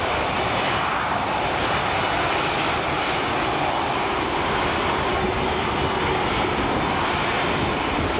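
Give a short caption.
Turboprop airliner taking off and climbing away, its engines and propellers running at take-off power in a steady loud drone. Gusty wind buffets the microphone throughout.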